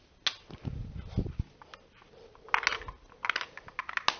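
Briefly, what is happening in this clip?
Plastic LEGO bricks clicking and rattling as a hand-built candy machine is handled and tipped over.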